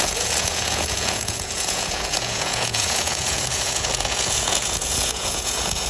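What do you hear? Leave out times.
Stick (MMA) welding arc from a Volt TIG210BV 200 A inverter welder, crackling and sizzling steadily as a covered electrode burns along a bead on steel plate.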